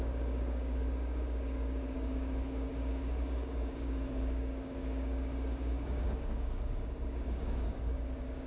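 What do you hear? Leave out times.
JCB Hydradig 110W wheeled excavator's diesel engine and hydraulics running as a steady drone, heard from inside the cab while the boom is worked.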